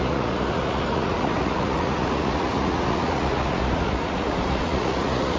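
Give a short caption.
Water pouring over a low river spillway: a steady, unbroken rush of falling and churning water.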